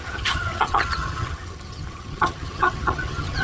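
Chickens clucking faintly while foraging: a few short clucks about half a second in and another group around two and a half seconds in.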